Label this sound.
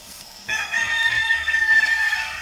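rooster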